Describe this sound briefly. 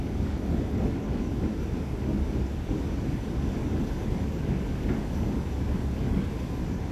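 Staten Island Railway R44 subway car running along the line, heard from on board: a steady, even low rumble of wheels on rail and car running gear.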